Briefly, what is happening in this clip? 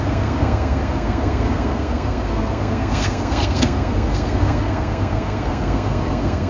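Magic: The Gathering trading cards being slid and flipped in the hand.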